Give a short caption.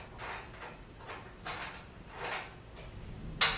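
Metal hardware being fastened by hand on a steel rack frame.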